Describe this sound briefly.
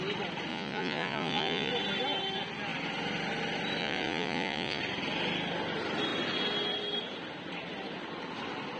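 Busy street ambience: steady motor traffic and the chatter of passers-by.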